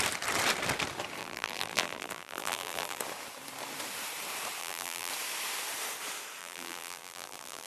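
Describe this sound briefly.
Malted grain poured from a sack into a mash tun of hot water, a dense rattling hiss like heavy rain.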